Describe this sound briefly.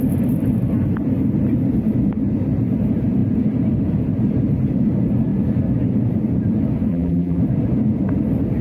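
Steady low rumble of an Airbus A320's jet engines and airflow, heard from inside the passenger cabin during descent.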